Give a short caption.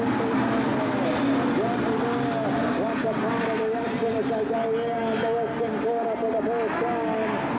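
A field of modified sedan speedway cars racing together on a dirt oval, their engines running hard in a steady, dense mix of many overlapping engine notes that waver in pitch as the cars go through the turns.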